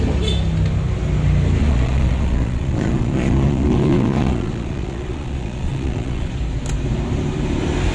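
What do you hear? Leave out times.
A steady low background rumble, with a few light metallic clicks as small parts of a rotary hammer's gear housing are handled and fitted by hand.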